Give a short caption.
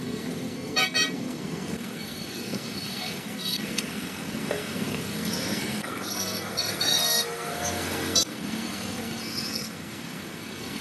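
Road traffic with vehicle horns tooting.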